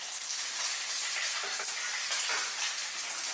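Two whole crucian carp frying in hot oil in a pan over medium heat: a steady sizzle with scattered sharp crackles and spatters.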